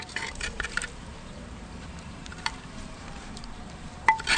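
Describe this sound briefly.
A metal spoon scraping and clinking against the inside of an earthenware clay pot as food is scooped out. It comes in three short bursts, with a single clink between the first two.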